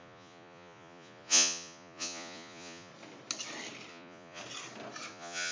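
Metal spatula stirring a watery spice masala in an aluminium kadhai, scraping and knocking against the pan. A sharp clank comes about a second in, followed by a run of uneven scrapes.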